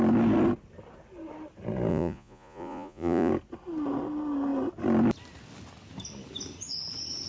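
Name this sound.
rhinoceros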